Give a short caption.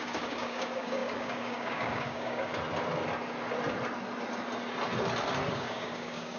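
1930s Lionel 249E tinplate O-gauge steam locomotive running on three-rail track, its electric motor and gears whirring steadily with the wheels clicking over the rails. The motor runs smoothly at only about 9 volts, a sign of a healthy motor.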